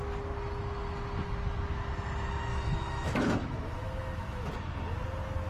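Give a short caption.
Electric-driven hydraulic pump of a tracked aerial lift whining steadily as the boom is worked, to test a newly crimped hydraulic hose fitting.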